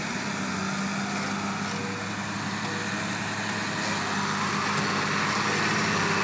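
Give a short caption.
New Holland M135 tractor's diesel engine running steadily at about 1900 rpm under heavy load, pulling a single-furrow plough 60–70 cm deep.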